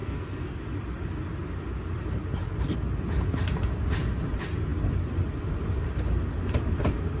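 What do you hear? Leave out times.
Hurricane-force wind and heavy rain blowing hard, rumbling on the microphone, with frequent short cracks and knocks throughout.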